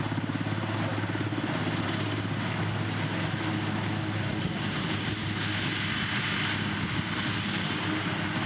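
Eurocopter AS332B Super Puma helicopter running on the ground, twin turboshaft engines and main rotor turning: a loud, steady rotor thrum with a thin high turbine whine over it.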